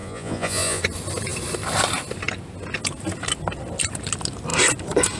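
Close-up chewing and mouth sounds of a man eating a forkful of loco moco (rice, egg and gravy), with many small clicks and one sharper click about four and a half seconds in.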